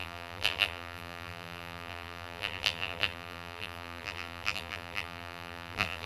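Small office-chair parts and hardware clicking and tapping as they are handled by hand on a table: about fifteen light, irregular clicks, in clusters.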